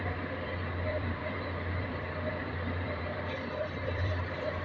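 Stick (arc) welding on a main-engine exhaust valve housing to repair cracks, the arc crackling steadily, over a loud, steady low machine hum.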